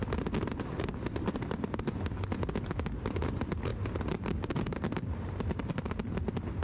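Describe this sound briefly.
Fireworks display: a continuous barrage of rapid pops and bangs.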